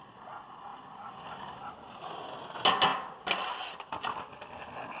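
Skateboard wheels rolling on asphalt, growing louder, then sharp clacks about three seconds in as the board pops up and strikes a flat metal rail, followed by a few more knocks as it rides off the rail and lands.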